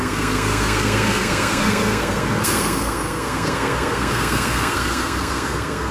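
A person blowing hard by mouth into a pressure cooker's vent pipe to pressurise the pot with air for a soap-bubble leak test. It is a steady, close-up rush of breath, with a brief click about two and a half seconds in.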